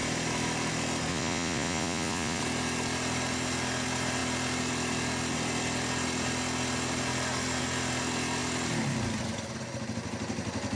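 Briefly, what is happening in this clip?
Yamaha TW225's air-cooled single-cylinder four-stroke engine held at steady high revs, about 5000 rpm, while its charging voltage is measured.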